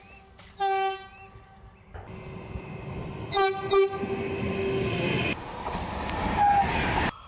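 A Trenitalia Hitachi regional electric train sounds its horn in two short blasts, then comes closer with a growing rush of passing noise and gives two more quick toots as it goes by. The passing noise cuts off suddenly near the end.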